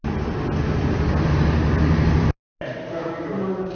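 Steady low rumble of outdoor vehicle and traffic noise for about two seconds, cut off suddenly. Then quieter indoor room sound with a faint voice near the end.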